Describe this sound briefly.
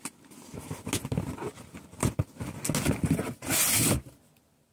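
Cardboard shipping box being opened by hand: scattered knocks and scrapes of the cardboard and tearing of packing tape.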